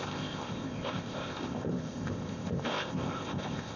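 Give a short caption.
Small boat's motor running steadily at low speed, with wind on the microphone. Several short rushing bursts stand out.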